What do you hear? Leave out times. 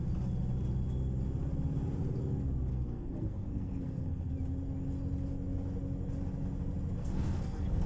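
ADL Enviro200 single-deck bus engine running under way, heard from inside the passenger saloon.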